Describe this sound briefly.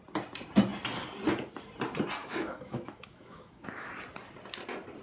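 Cats scrambling in a cardboard box.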